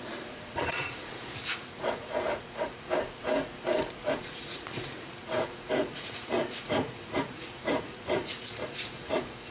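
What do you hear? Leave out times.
Keyway broach being pushed through a pulley half with a hand arbor press.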